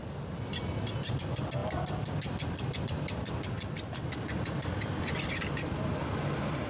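A fork whisking raw eggs in a small bowl, its tines clicking quickly and evenly against the bowl's side, about six clicks a second. The clicks stop about six seconds in.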